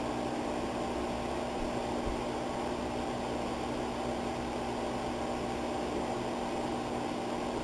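Steady hiss with a low electrical hum and no distinct events: garage room tone.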